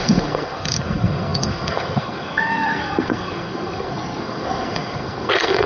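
Fishing gear being handled in a boat: a few small clicks over a quiet background, a short chirp about halfway, then one sharp rustle near the end as the rod and its fabric case are handled.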